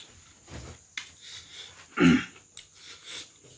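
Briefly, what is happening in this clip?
Close-miked eating mouth noises: chewing and lip smacking over a mouthful of rice and meat, with many small wet clicks.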